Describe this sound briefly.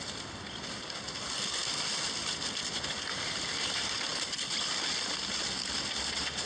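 Radio-controlled car with a brushless electric motor driving and sliding over loose dirt, mixed with wind noise on the microphone.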